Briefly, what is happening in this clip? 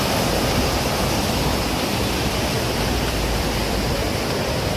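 Shallow mountain stream rushing over rocks and boulders in small rapids, a steady, even rush of water.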